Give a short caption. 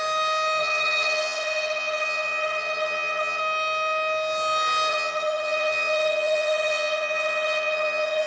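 Tornado warning siren sounding a steady, unbroken tone at one fixed pitch, with strong overtones.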